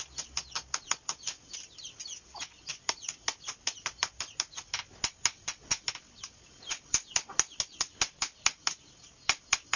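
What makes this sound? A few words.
hammer on anvil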